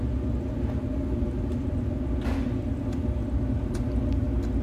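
Steady low mechanical hum and rumble of a restaurant extraction fan over a charcoal table grill, with a few faint clicks and a short hiss about two and a half seconds in.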